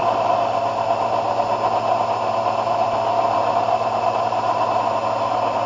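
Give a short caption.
Small Unimat 3 hobby lathe running steadily, its motor and drive giving a constant whine and hum while turning down a cast-iron bar.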